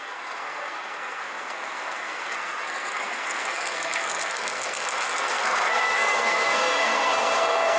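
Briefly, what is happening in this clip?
Double-decker buses and cars driving past one after another, each pass a swell of engine and tyre noise that rises and fades.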